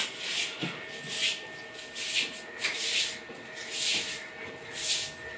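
Broom swishing across a hard floor in repeated sweeping strokes, about one a second.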